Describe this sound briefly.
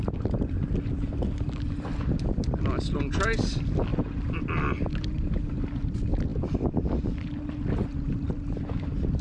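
Wind buffeting the microphone on a small inflatable boat at sea: a dense, steady low rumble with a constant low hum underneath. Scattered small clicks and knocks come from fishing tackle being handled.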